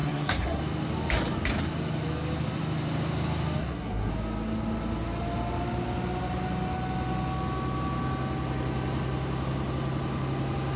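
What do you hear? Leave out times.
Mercedes-Benz O405GN articulated bus running under way, its engine humming steadily while a whine rises slowly in pitch as it gathers speed.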